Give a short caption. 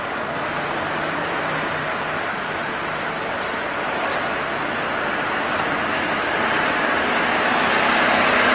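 The ferry Blue Star Paros manoeuvring into harbour: a steady roar of its engines and propeller wash.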